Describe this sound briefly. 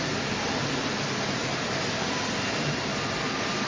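CNC router spindle milling a foam mould pattern: a steady, even hiss-like whir with no rhythm.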